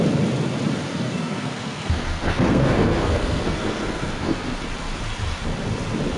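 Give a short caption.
Thunderstorm with steady rain.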